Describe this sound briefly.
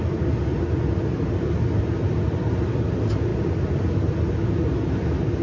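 Steady rumble of an electric regional train running along the line, heard from inside the driver's cab.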